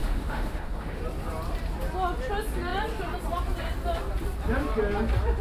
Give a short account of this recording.
… I’m strolling one of the last Saturday markets in town before Christmas… mingeling closely along the stalls… it’s a strong, icy wind around… …ein Marketbummel über den letzten Samstag's Wochenmarkt vor Weihnachten… mische mich unter die Leute an den Ständen… es geht ein eisiger, starker Wind über den Platz…